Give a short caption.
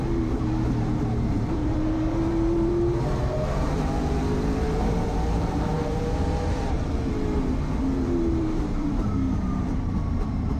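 Holden Commodore race car's engine at full race pace, heard from inside the cabin. Its pitch climbs under acceleration, drops back at the gear changes and falls away under braking, several times over.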